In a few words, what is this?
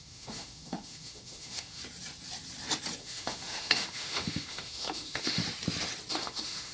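paper bag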